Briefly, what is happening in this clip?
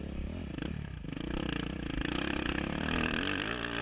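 Dirt bike engine revving hard and falling back over and over, with many brief throttle cuts, as the bike is ridden over rough sandy trail. Heard from a helmet-mounted camera.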